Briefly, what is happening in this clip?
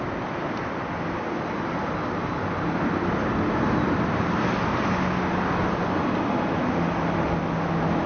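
Jet engines of a Boeing 787-8 airliner flying overhead.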